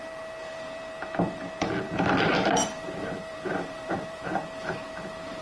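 Small steel parts of a lathe's quick-change tool post clinking and scraping as a slotted ring and nut are seated on top of the tool post body. The handling is loudest about one to two and a half seconds in, followed by a few light taps. A steady high hum runs underneath.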